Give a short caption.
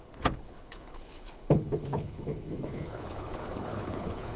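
Rivian R1T electric pickup towing a travel trailer: tyres rolling over dirt and gravel with no engine note.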